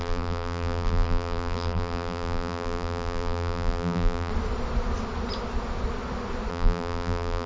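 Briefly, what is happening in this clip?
Swarm of honey bees in flight: the dense, steady buzzing hum of thousands of bees circling as the swarm gathers into a cluster on a tree limb.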